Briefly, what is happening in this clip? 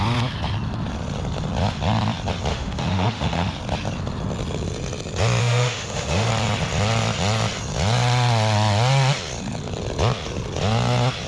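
Gas-powered string trimmer, its engine revving up and easing off again and again as it cuts grass around the base of shrubs.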